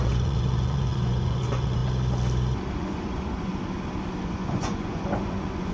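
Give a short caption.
A Kubota U17-3 mini excavator's diesel engine running with a steady, loud drone.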